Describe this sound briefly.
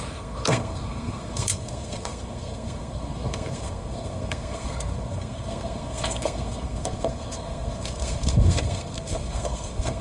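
Scattered clicks and clinks of hand tools and fingers working at the hose clamp on a Mazda Miata's intake crossover tube, over a faint steady background.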